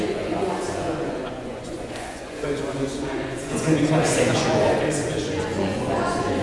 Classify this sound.
Soundscapes > Indoors